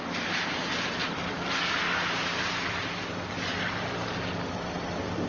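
A car's engine running steadily while its tyres hiss on wet pavement, as the car drives slowly into a parking space.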